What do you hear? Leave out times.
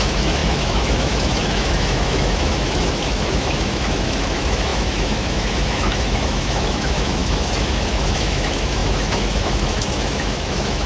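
Heavy rain beating steadily on a paved path: a dense, even hiss of drops striking the surface.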